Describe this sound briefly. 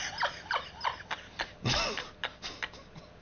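A woman laughing in short, breathy, stifled bursts.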